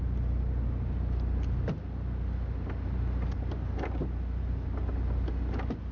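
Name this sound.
car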